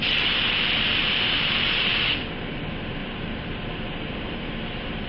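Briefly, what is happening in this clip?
Gravity-feed air spray gun hissing as it sprays thinners in a test pass.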